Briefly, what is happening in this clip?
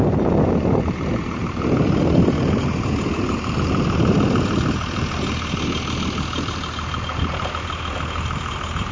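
A large engine running steadily with a constant drone and a steady whine above it, overlaid with uneven low rumbling.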